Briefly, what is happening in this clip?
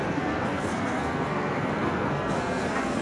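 Steady city traffic noise from busy streets: a continuous din of road vehicles running past, with no single event standing out.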